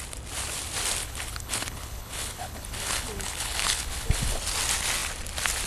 Feock, Cornwall, UK - Trelissick - Walking on Leaves
Binaural in ear microphone recording of walking on leaves and twigs by Falmouth university students as part of the Phonographies module